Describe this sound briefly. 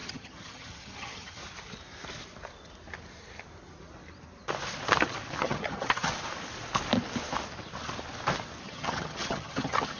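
A hiker's footsteps on a rocky forest path, with the rustle of low plants brushing his legs.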